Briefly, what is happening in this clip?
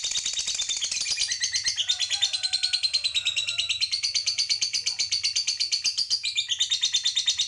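Masked lovebird calling: a few sharp single shrieks.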